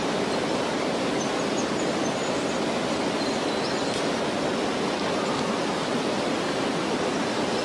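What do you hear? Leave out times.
Outdoor woodland ambience.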